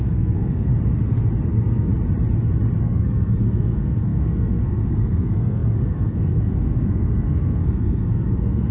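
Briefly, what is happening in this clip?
Steady low roar of a jet airliner's engines and rushing air, heard inside the passenger cabin during the final approach to landing.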